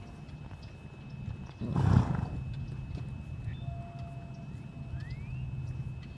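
A horse gives one short, loud snort about two seconds in.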